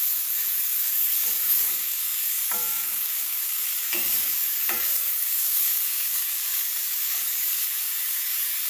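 Ground beef sizzling in a cast-iron skillet as it is stirred and broken up with a wooden spatula, with a few short scrapes of the wood against the pan.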